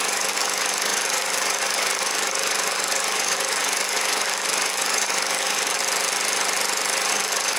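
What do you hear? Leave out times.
Small engine running steadily at a set speed, driving a generator under about 350 watts of electrical load. It is running in standard trim on liquid fuel only, without HHO, during a baseline fuel-consumption test.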